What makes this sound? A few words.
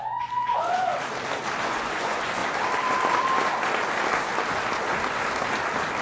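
audience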